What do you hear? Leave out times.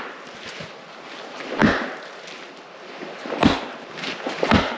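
Axe chopping into a frozen fir trunk.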